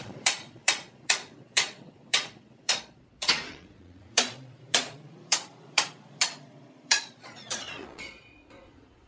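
Hammer blows on a steel truck wheel rim mounted on a lathe, about two a second with a short pause in the middle, each blow ringing briefly. The hammering stops near the end and a faint metallic ticking dies away.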